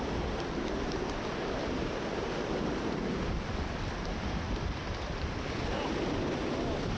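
Ocean surf breaking and washing over basalt boulders, a steady rushing wash, with wind buffeting the microphone.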